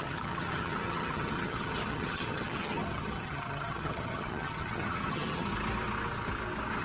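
Engine of a heavy vehicle running steadily at low speed, with a louder knock a little after two seconds in.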